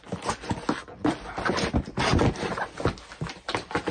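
Irregular knocks, taps and rustles of a gift box and its packaging being handled and opened by hand.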